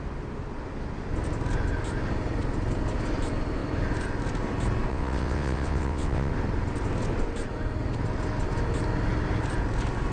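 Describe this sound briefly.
Royal Enfield Himalayan's single-cylinder engine running while riding, with wind and road noise.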